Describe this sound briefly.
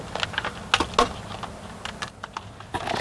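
Sharp clicks and knocks as the clear plastic canister and hose of a handheld car vacuum are handled.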